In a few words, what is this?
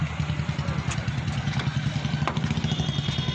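vehicle engine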